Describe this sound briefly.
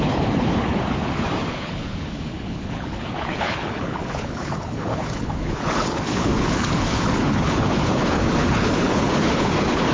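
Small ocean waves breaking and washing up over the sand at the water's edge, the surf noise swelling and fading in several surges.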